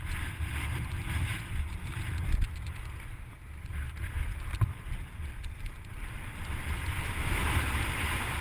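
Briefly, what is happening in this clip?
Wind buffeting a helmet-mounted camera's microphone over the rumble and rattle of a downhill mountain bike running fast on a dirt track, with sharp knocks from bumps.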